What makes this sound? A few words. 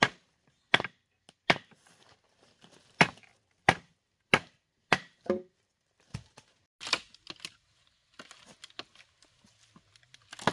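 chopping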